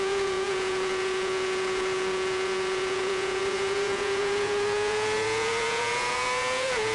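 1990 Honda CBR250RR's 249 cc inline-four running at high revs under race load. The pitch sags slightly through the corner, then climbs steadily as the bike accelerates, drops abruptly near the end at an upshift, and starts climbing again. Wind rush on the onboard camera runs underneath.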